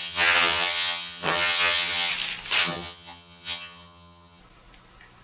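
Handling noise from a plastic toy drone on a tabletop: a few sharp knocks, each followed by a burst of rustling and scraping, over the first four seconds.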